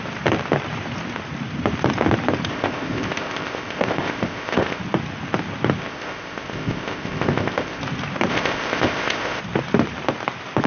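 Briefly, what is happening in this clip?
Scattered drops hitting a surface, sounding like rain.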